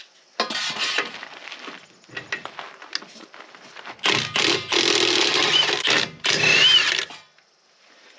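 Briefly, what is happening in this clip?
Cordless impact wrench loosening the lug nuts on a dually pickup's outer rear wheel.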